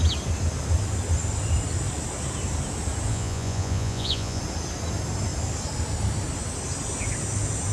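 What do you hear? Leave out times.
Insect chorus.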